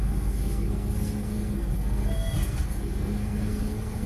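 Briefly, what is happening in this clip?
Bus engine running with a steady low rumble, heard from inside the passenger cabin as the bus drives, its engine note shifting a few times.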